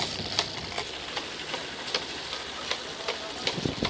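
Scattered light clicks and ticks at uneven intervals over a steady outdoor background hiss.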